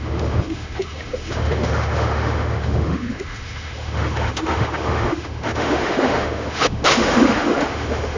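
Sea water lapping and splashing below, over a steady low rumble of wind on the microphone, with a brief louder rush about six and a half seconds in.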